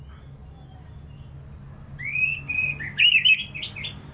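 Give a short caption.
Orange-headed thrush singing.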